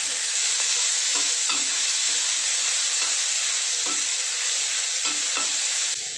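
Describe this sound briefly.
Oil and chopped garlic sizzling faintly in a stainless steel wok.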